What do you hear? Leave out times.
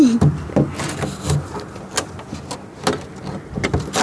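Handling noise from a phone held against a wooden surface: scraping, with scattered taps and knocks.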